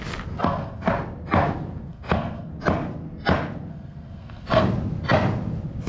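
A mallet striking a wooden board, knocking it down to set it level: six blows about half a second apart, a short pause, then two more and a couple of light taps near the end.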